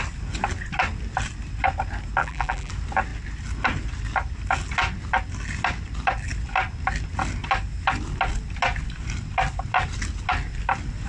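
Buffalo grazing: an uneven run of sharp, crisp crunches, about two or three a second, as it tears off and chews plants.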